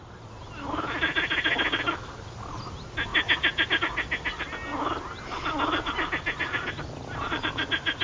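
Frogs croaking: four calls, each a fast rattling run of pulses lasting about a second, with short pauses between.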